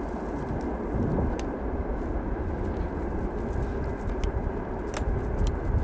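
Wind buffeting the camera's microphone in a steady low rumble, with a few sharp clicks about one and a half, four and a half and five seconds in.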